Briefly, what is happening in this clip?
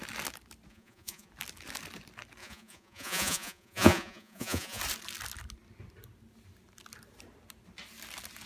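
Clear plastic packaging bag crinkling and tearing as it is handled and pulled open, in irregular bursts with short pauses.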